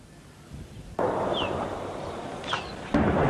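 Two blasts with a rolling rumble, the first about half a second in and the second, the loudest, a little after two and a half seconds in: shelling that destroys bunkers on a hillside.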